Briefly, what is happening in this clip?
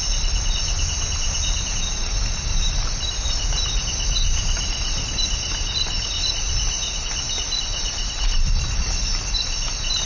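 Amazon rainforest night ambience: a dense chorus of insects and frogs.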